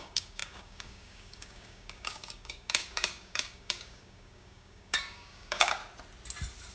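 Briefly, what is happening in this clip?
A fork beating a raw egg in a small plastic bowl.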